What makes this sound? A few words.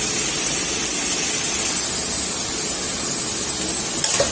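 frying pan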